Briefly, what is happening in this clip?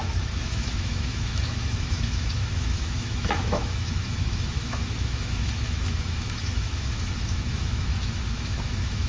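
Oil sizzling steadily in a stainless steel pan as julienned ginger fries, with occasional sharp knocks of a wooden spoon against the pan.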